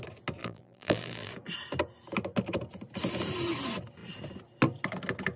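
Cordless drill-driver running in two short spurts while tightening a drain fitting on a garbage disposal, with clicks and knocks of the tool and fitting being handled in between. The second run slows as it ends, with the fitting coming tight.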